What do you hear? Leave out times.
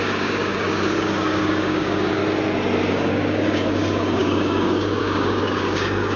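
Massey Ferguson 6480 tractor's six-cylinder diesel engine running hard as the tractor drags a seven-shank subsoiler through the soil.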